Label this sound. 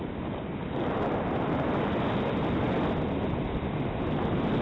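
wind noise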